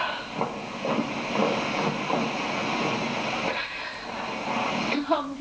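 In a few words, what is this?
footsteps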